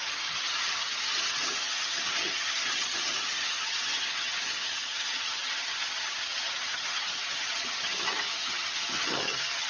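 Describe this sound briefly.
Onion, carrot, potato and sliced pork sizzling steadily in hot oil in a pot as they are stir-fried with wooden chopsticks.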